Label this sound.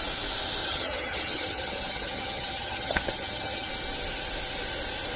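IPL device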